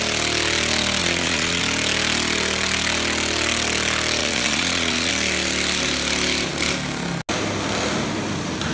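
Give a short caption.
Small garden tractor engine running hard under load as it pulls a weight sled along a dirt track, with a steady drone that wavers a little in pitch.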